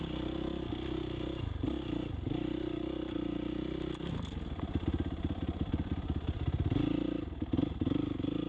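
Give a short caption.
Yamaha YZ dirt bike engine running on a trail ride, the throttle opening and closing so the engine note rises and falls several times, with a few knocks and rattles from the bike over rough ground.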